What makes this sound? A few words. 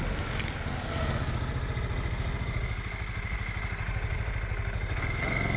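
ATV engine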